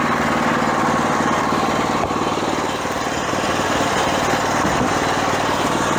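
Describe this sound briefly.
Small gas engine of a Woodland Mills HM126 portable bandsaw mill running under load while its band blade cuts through a maple log.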